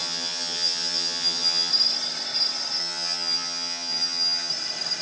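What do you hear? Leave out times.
Hydmech metal-cutting bandsaw cutting metal bar stock under flood coolant.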